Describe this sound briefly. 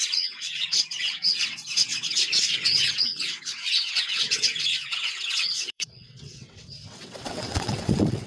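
Budgerigars chattering in a dense, continuous flock of high chirps and warbles, with wings flapping and occasional low pigeon coos.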